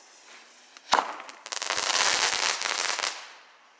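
Firecrackers going off: a single sharp bang about a second in, then a rapid string of crackling pops for about a second and a half that fades out.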